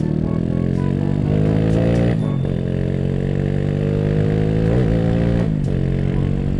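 Honda Astrea Grand's single-cylinder four-stroke engine under acceleration while ridden. The exhaust note rises, drops sharply about two seconds in as the bike changes gear, rises again, and drops once more near five and a half seconds in.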